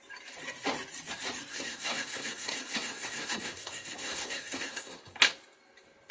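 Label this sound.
metal scraping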